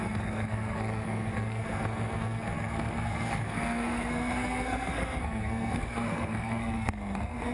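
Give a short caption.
Suzuki RG500's two-stroke square-four engine running hard under load on a racing lap, its pitch dropping and climbing again a few times, heard from a camera behind the fairing with wind rush.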